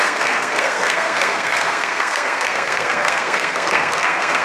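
An audience applauding, many hands clapping at once at a steady level.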